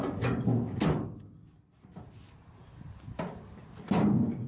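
Loud bangs like a door or metal panel slamming: one about a second in and a louder one about four seconds in.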